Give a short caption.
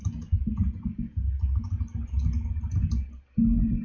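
Typing on a computer keyboard: rapid, dull key strokes in runs, broken by short pauses.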